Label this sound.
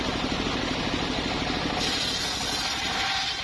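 circular sawmill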